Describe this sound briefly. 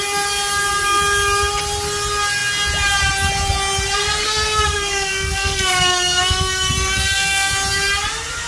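Handheld trim router with a roundover bit, running at a steady high whine as it cuts a rounded edge along redwood trim boards.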